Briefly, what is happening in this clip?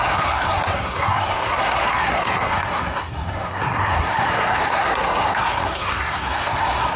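Toy remote-control cars driving on rough concrete.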